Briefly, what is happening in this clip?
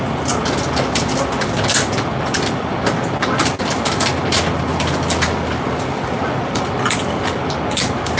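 Crinkling and clicking of plastic candy packets as they are handled and tucked into a gift basket, with irregular small crackles and taps.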